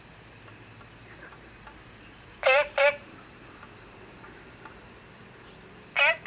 樹蛙亭, Puli Township - Frogs chirping
Frogs chirping
Zoom H2n MS+XY